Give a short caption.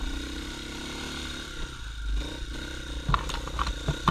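KTM EXC 450 single-cylinder four-stroke enduro engine running steadily at low speed.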